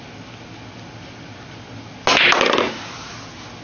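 A pool shot: the cue tip striking the cue ball and billiard balls clacking together, a quick run of sharp clicks about two seconds in that rings off briefly.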